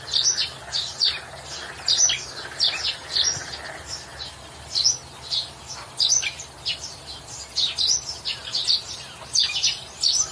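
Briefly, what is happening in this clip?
Small birds chirping.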